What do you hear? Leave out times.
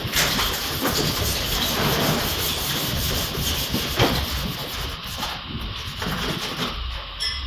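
Hand sanding a primed car bonnet: abrasive paper on a sanding pad rubbing back and forth over the primer in a rasping hiss that swells and fades with each stroke, with a couple of short knocks.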